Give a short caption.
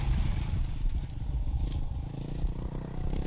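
Off-road dirt bike engines revving, their pitch rising and falling as the bikes ride across the course, over a steady low rumble.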